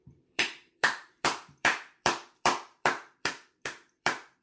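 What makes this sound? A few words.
hand clapping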